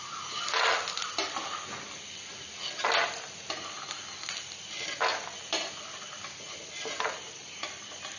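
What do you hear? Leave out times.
Hot oil sizzling in a kadhai just after frying peanuts, with a metal ladle scraping and knocking against the pan several times as the peanuts are lifted out.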